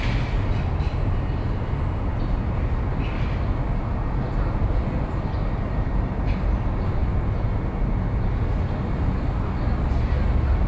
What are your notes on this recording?
Sitting in the park, The distant sound of airport, Traffic Sound, Aircraft flying through, Binaural recordings, Zoom H4n+ Soundman OKM II